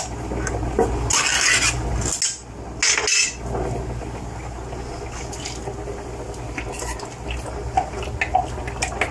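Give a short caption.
Beans being scraped out of a tin can into a metal cooking pot with a wooden spoon: scattered knocks and clinks of the spoon against the tin and the pot.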